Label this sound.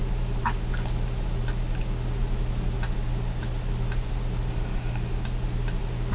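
computer mouse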